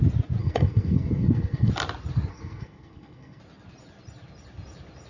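Wind rumbling on the microphone in gusts, with two sharp clicks, about a second and two seconds in. Near the end it dies away to a faint outdoor background with small bird chirps.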